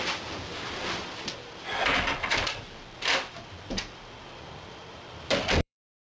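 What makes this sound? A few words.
person moving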